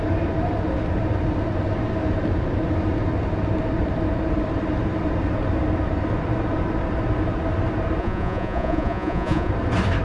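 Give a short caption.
Vintage electric train heard from inside the driver's cab while it runs: a steady low rumble with a whine from the traction motors. The whine rises slightly in pitch.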